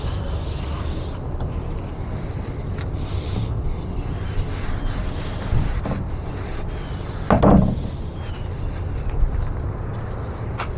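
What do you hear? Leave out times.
Rubbing and scattered sharp knocks from handling and staining a wooden shelf board.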